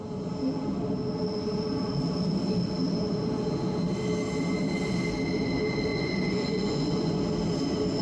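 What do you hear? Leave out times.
Bucharest metro train arriving in an underground station.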